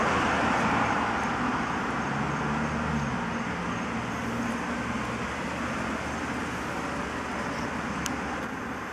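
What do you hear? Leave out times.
Road traffic.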